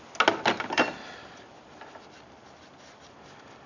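A quick run of sharp clacks about half a second in, as the removed aluminium EGR valve and its plastic coolant elbow knock and click in gloved hands, followed by faint rubbing.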